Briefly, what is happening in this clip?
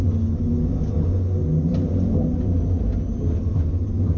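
A John Deere knuckleboom log loader's diesel engine and hydraulics working under load, heard from inside the operator's cab. The low engine hum runs steadily while higher tones rise and fall now and then as the boom swings logs onto a log truck.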